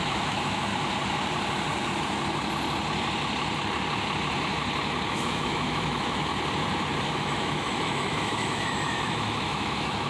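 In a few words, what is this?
vehicle engine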